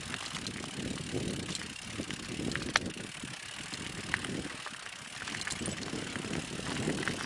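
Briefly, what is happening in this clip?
Mountain bike rolling down a rocky, loose-gravel trail: tyres crunching over stones and the bike rattling, with scattered sharp clicks.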